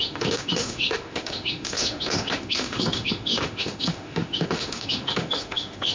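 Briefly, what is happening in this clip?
Baby chicks peeping: a continuous stream of short, high chirps, with a few soft knocks among them.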